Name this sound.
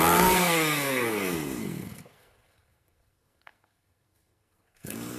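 brushcutter engine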